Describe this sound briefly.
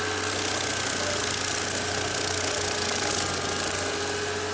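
Stump grinder's gasoline engine running steadily while its toothed cutter wheel grinds into an oak stump, throwing wood chips.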